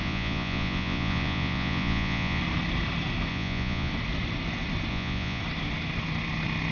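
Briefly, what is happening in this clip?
Cruiser motorcycle engine running at steady road speed under wind and road noise.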